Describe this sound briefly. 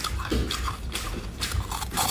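Close-miked crunching of packed crushed ice as a person bites and chews it, a dense run of irregular crisp crunches and crackles.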